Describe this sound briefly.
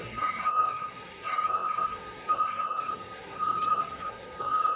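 Side-loading garbage truck with its engine running.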